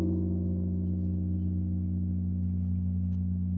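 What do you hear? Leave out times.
Large hanging temple bell: a deep, steady hum.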